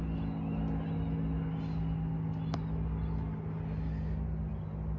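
A steady mechanical hum at one pitch, with a low rumble under it; a single sharp click a little before the middle.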